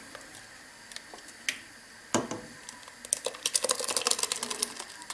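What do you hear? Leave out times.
A wooden spoon scraping soy purée out of a blender jug and knocking and stirring in a stainless steel pot, giving scattered clicks and knocks.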